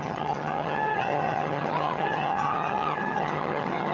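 Several people's voices overlapping, indistinct talk and calling out, over a steady low hum.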